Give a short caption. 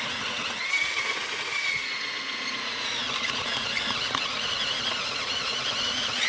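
Genesis cordless drill boring a 1-inch spade bit into a wooden beam, running steadily under load with its pitch wavering as the bit cuts.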